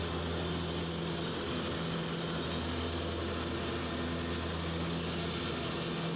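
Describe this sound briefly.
Toro Groundsmaster 7210 zero-turn mower running steadily, heard from the operator's seat: a constant low engine drone under an even rushing noise, with the engine note dipping slightly now and then.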